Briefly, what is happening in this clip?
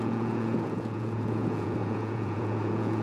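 Can-Am Ryker Rally reverse trike's engine running at a steady cruise, with wind and rain noise rushing over it.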